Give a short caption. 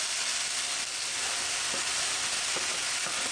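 Sliced onion and mushrooms sizzling steadily in a nonstick frying pan as they are stir-fried.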